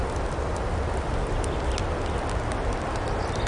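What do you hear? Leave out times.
Pine-forest ambience: a steady rush of wind through the trees, with scattered small clicks.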